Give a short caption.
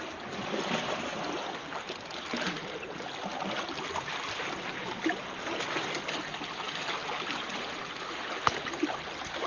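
Shallow seawater washing and trickling over shoreline rocks, with a few small knocks along the way.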